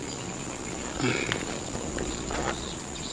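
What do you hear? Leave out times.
Paper wrapper of a rice packet rustling and crinkling in short bursts as it is handled and opened, over an insect's steady high-pitched drone.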